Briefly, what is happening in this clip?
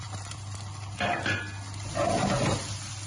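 Diced vegetables sizzling in a frying pan while a wooden spoon stirs them, the spoon knocking and scraping against the pan.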